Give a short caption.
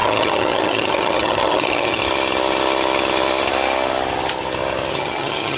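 Gas chainsaw felling a large pine: the engine is revved up and down several times.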